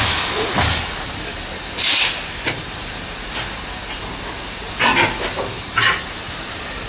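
Saxon VII K narrow-gauge steam locomotive 99 1746 standing and hissing steam, with one short, loud burst of steam about two seconds in. A few shorter, sharper sounds follow a few seconds later.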